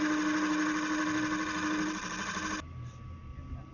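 Wood lathe spinning a small piece of wood while a hand-held gouge cuts it: a loud, steady cutting hiss with a steady low tone underneath. It cuts off suddenly about three seconds in.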